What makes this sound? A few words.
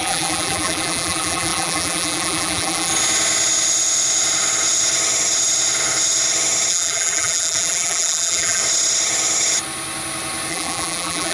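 lathe grinding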